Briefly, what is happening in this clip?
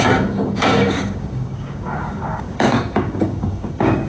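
Scattered sharp knocks and clunks of metal parts being handled on a steel workbench, as a kart slick wheel on its axle and bolt-on bearing plates are set into position on a mini bike frame.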